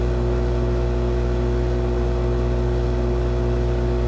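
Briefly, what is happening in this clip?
Kendal 852D+ hot air rework station blowing steadily: a constant whir with several steady tones and a low hum, as hot air is played over a surface-mount chip to melt its lead-free solder.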